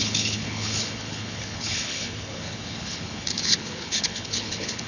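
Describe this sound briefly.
Marker pen scratching in short strokes as it traces around a plastic bottle cap on a disposable lunch-box lid, with the cap and box being shifted and handled.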